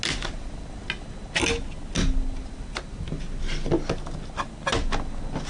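Clicks and taps of a plastic CD jewel case being handled as the disc and booklet are put back into it. There are about eight sharp clicks spread unevenly, the loudest a little over two seconds in.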